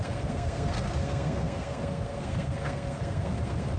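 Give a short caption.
A boat engine idling with a steady low rumble and hum, under wind on the microphone and sea water sloshing.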